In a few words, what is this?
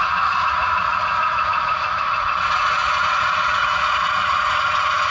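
model locomotive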